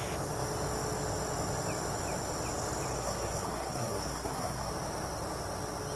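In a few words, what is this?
background noise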